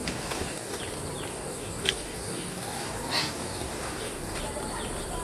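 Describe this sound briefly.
Outdoor ambience: a steady high insect drone.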